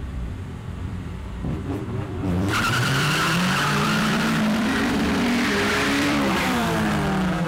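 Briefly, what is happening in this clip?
Honda Civic four-cylinder engines launching hard down a drag strip, with tire squeal at each launch.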